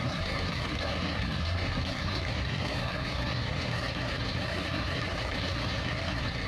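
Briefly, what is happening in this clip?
John Deere 410L backhoe loader's diesel engine running steadily, with several sharp clunks as the loader arms and bucket are worked.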